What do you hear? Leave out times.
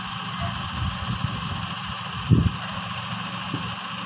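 Engine idling steadily.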